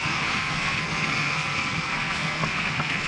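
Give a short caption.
Mountain bike rolling fast over a gravel forest path.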